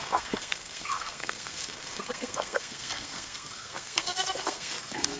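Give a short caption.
Goats bleating and poultry clucking as the herd crowds in at feeding time.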